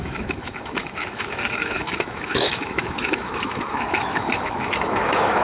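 A child's kick scooter rolling along a concrete sidewalk, its small wheels clicking and clacking over the bumps and slab joints. One sharp knock comes about two seconds in, and a soft rushing noise swells near the end.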